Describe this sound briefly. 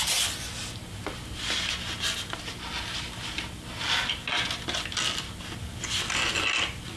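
Foam board sheet sliding and rubbing over the paper layers and cutting mat as it is lifted and repositioned, in irregular short scraping bursts with quieter gaps.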